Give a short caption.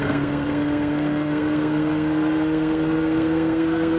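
Honda CB500 Four's air-cooled inline four-cylinder engine running under way at road speed, with wind rush.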